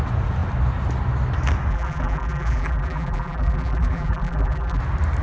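Footsteps of someone walking on a path, faint ticks about once a second, over a steady low rumble of wind on the phone's microphone.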